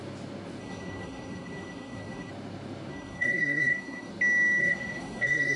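Samsung microwave oven running with a steady hum, then sounding its end-of-cycle beep three times, about a second apart, starting about three and a half seconds in: the heating cycle has finished.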